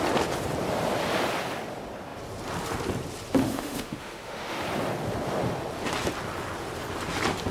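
Storm wind gusting over surging sea waves, swelling and easing. There is a single sharp knock about three seconds in.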